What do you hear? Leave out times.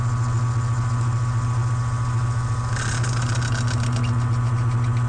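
Milling machine running.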